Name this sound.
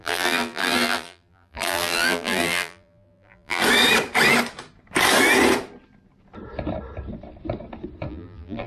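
power drill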